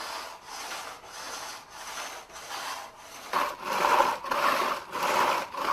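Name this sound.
polishing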